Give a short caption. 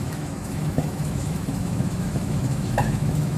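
Thick tomato and plum chutney sizzling faintly in a nonstick wok over a gas burner, almost cooked down.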